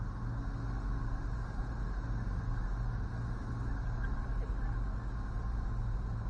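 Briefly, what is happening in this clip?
Semi-truck diesel engine running steadily at low speed, a continuous low drone with rolling noise from the tyres on the dirt yard.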